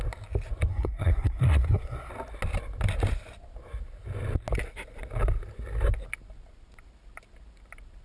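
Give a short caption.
Underwater sound through a camera housing.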